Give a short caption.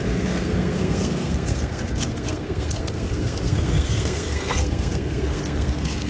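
Small electric motors and gearboxes of two RC 4x4 crawlers, an MN99S and a WPL C24, whirring as they drive over grass and dry leaves, over a steady rumble of road traffic.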